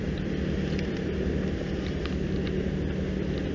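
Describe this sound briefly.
Steady low drone of a passing cargo ship's diesel engine, an unchanging hum, with a few faint ticks over it.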